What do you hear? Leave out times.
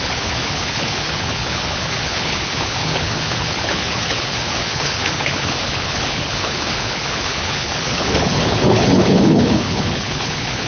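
Steady rain falling throughout.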